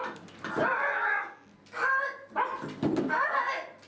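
A person's voice making bark-like calls in several short bursts, with no clear words.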